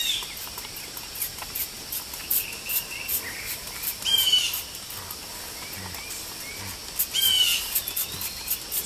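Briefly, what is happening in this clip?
Small birds chirping now and then over faint outdoor background noise.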